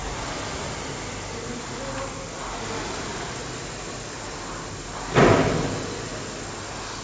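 Concept2 air rowing machine being rowed hard: its fan flywheel whooshes, swelling and fading with each stroke. A single heavy thump comes about two-thirds of the way in.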